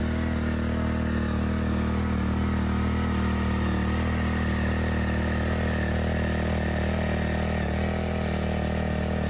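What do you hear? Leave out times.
Kubota TMS200 mini cultivator's small engine running steadily at full throttle as its tines churn the soil.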